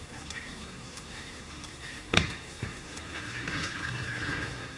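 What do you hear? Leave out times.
Warmink Dutch mantel clock's mechanical movement ticking steadily.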